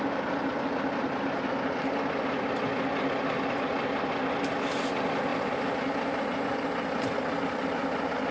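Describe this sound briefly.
Peterbilt's diesel engine idling steadily, with a few sharp metal clanks now and then as the detachable gooseneck is worked.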